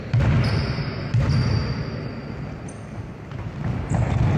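Basketball bounced twice on a hardwood gym floor about a second apart, the pre-shot dribbles of a free-throw shooter, each thud ringing briefly in the hall.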